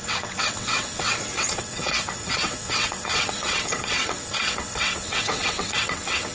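The threaded fan end of an H4 LED headlight bulb being screwed back on by hand, its threads giving a run of small, irregular clicks and rubbing scrapes.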